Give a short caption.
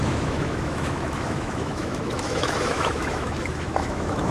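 Ocean surf, waves washing in and out in slow swells.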